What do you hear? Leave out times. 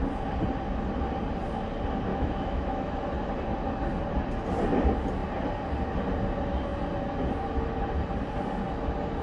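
Running noise of an E231 series 1000-number electric train heard from inside a motor car: the steady rumble of wheels on rail with a few brief knocks, and steady electric whine tones from the traction motors and their Hitachi IGBT-VVVF inverter.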